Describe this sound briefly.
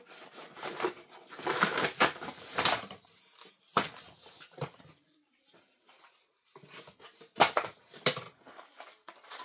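Cardboard packaging being handled and shifted: irregular rustling and scraping in two longer bursts, with a few sharp knocks.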